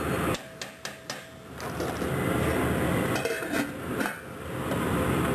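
Metal tongs knocking and scraping against the side of a stainless steel stockpot while stirring a stew, in irregular clusters of clicks and clanks.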